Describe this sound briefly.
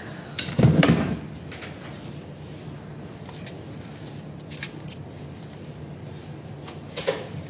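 Steady low hum of a small room.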